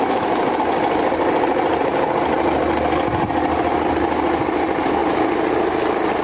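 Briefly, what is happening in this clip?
Several electric desk fans running together: a steady, loud whir of motors and blades pushing air.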